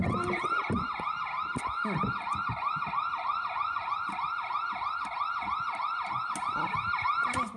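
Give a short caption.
Ride-on toy police car's siren playing through its small speaker.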